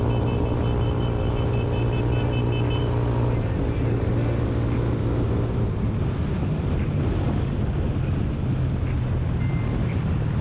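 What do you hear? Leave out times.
A Jasscol 200cc trike's engine running under way, with wind on the microphone.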